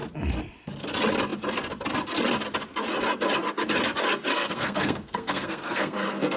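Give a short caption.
Screwdriver scraping caked mud off the inner fender of a UTV: a dense, gritty rasp full of small clicks.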